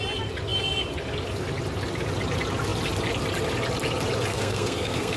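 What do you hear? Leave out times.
Vadas deep-frying in hot oil in an iron kadai.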